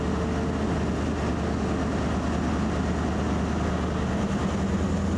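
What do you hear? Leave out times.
Diesel engine of a Class 43 InterCity 125 power car running steadily at the platform.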